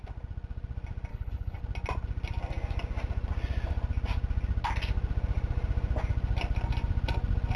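Scattered sharp metal clicks and clinks of hand tools and small clip parts against a Ford C4 transmission case, as the parking pawl actuator and its E-clip are worked off. Under them runs a low hum that grows louder.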